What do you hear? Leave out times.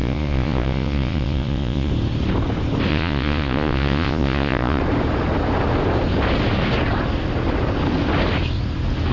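A KTM 450 EXC-F's single-cylinder four-stroke engine running steadily under way, its note shifting with throttle, with wind rushing over the microphone.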